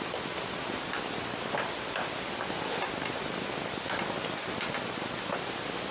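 Precision screwdriver turning a small screw in a camera lens's bayonet mount: about a dozen light, irregular ticks and clicks of the tip and screw, one sharper click about two seconds in.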